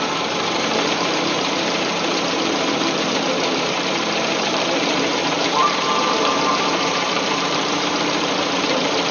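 Car engine idling steadily, with a low, even running sound and some steady tones over it.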